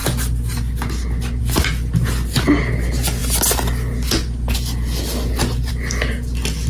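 Pokémon trading cards being handled and sorted: short soft clicks and rustles as cards are slid, flicked and set down on a playmat, over a low steady hum.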